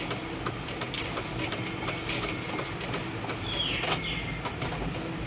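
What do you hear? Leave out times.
Epson L8050 inkjet printer printing a photo: the print head carriage shuttles back and forth over the paper with a steady motor hum and many small clicks. Brief high whines come from the printer's motors.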